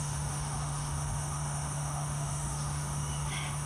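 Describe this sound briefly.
Steady high-pitched chirring of insects in an outdoor chorus over a low steady hum.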